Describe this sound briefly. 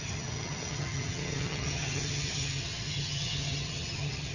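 Steady low mechanical rumble of construction work, with a faint, thin, high steady tone above it.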